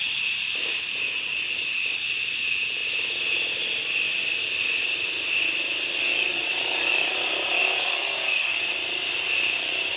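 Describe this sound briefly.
Steady chorus of night insects such as crickets, a continuous high shrill.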